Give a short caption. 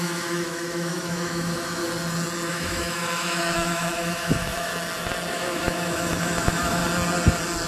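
DJI Phantom 4 quadcopter's motors and propellers whining steadily.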